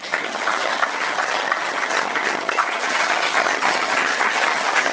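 Audience applause: many people clapping, breaking out just after the start and continuing steadily.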